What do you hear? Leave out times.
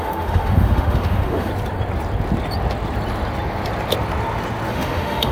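E-bike rolling along a concrete path, with wind buffeting the handlebar-mounted microphone as a steady low rumble. Three sharp clicks at irregular intervals, the handlebar rig knocking over bumps in the pavement.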